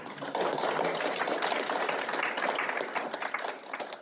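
Audience applauding, starting suddenly.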